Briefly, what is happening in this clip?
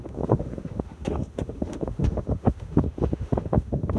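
Wind buffeting the microphone in irregular gusts, with choppy sea water slapping against the hull of a small wooden boat.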